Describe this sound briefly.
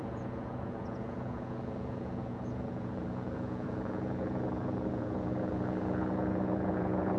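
Steady engine drone with a low, pitched hum, growing gradually louder.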